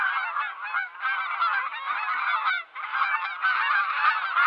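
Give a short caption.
Farm animals calling.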